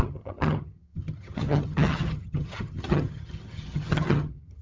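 Cardboard box being handled and its printed outer sleeve slid off the plain brown inner box: cardboard rubbing and scraping with several thunks, after a short pause about a second in.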